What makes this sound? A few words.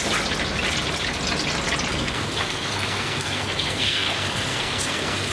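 frying food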